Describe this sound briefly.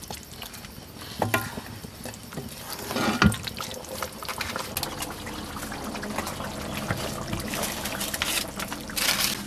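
Wooden spatula stirring chicken curry in a wok: clicks and scrapes against the pan over a wet simmering bubble.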